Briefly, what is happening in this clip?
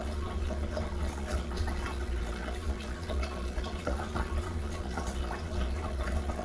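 Steady background of trickling, dripping water over a low hum.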